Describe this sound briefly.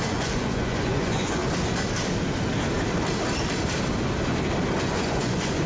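Freight train of open-top hopper cars rolling past at close range: a steady, loud rumble of steel wheels on rail with recurring clickety-clack as the wheels pass over the track.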